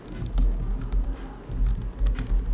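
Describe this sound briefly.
Typing on a computer keyboard.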